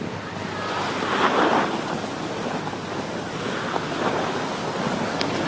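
Wind rushing over the microphone of a camera carried downhill on skis, mixed with the hiss of skis sliding on packed snow, which swells louder about one and a half seconds in and again near the end.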